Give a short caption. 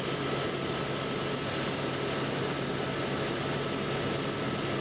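Helicopter in flight heard from inside the cabin: a loud, steady drone of engine and rotors with a constant hum.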